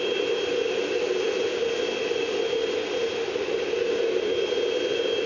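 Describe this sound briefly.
A vacuum cleaner motor running steadily as the air blower of a homemade gas forge, giving a steady rush of forced air and burning gas with a thin high whine over it.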